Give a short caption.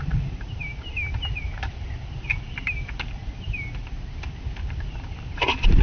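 Blue jay's beak making light clicks and taps as it picks at peanuts and seeds in a plastic tray feeder, with faint short chirps of other birds in the background.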